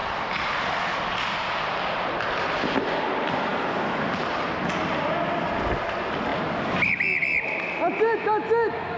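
Steady scraping of skates on ice and rushing noise from the referee skating after the play. About seven seconds in, a referee's pea whistle trills sharply for about half a second to stop play as the goalie covers the puck, and players' voices follow.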